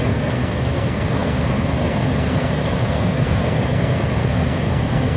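Rescue hovercraft's engines and ducted propellers running in a loud, steady drone with a low hum as it edges slowly into its boathouse on its inflated skirt.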